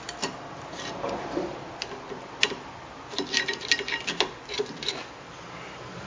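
Rusted rear brake caliper on a 2006 Ford Escape being slid back and forth by hand on its slide pins: a run of metallic clicks, knocks and scrapes, with one sharp click near the middle and a quick cluster of clicks soon after. The caliper moves on its slide pins despite heavy rust.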